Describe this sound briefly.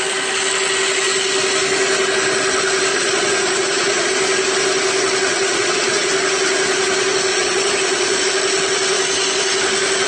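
Power-driven line-boring bar turning steadily in the windmill head's cast-iron gearbox, cutting out the bull gear bearing bores oversize. It is a steady machine drone with a held tone.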